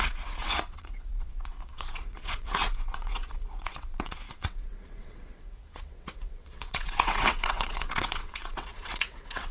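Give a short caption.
A Panini sticker packet being torn open by hand: irregular ripping and crinkling of the paper wrapper, in short bursts with pauses between.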